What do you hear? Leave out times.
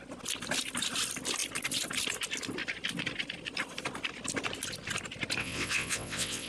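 Close-miked eating of chicken curry and rice by hand: chewing, lip smacks and wet, sticky squelches of curry-soaked rice being mixed and squeezed, as a rapid, irregular stream of small clicks and smacks.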